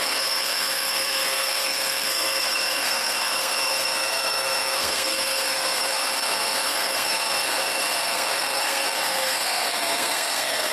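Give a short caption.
Festool Domino joiner running steadily while cutting mortises, together with the even rush of the dust extractor on its hose.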